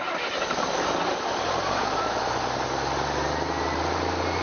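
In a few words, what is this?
compressor engine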